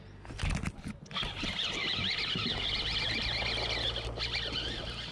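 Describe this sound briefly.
Water splashing and thrashing from a hooked largemouth bass being fought to the boat.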